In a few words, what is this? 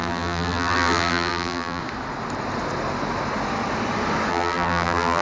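road traffic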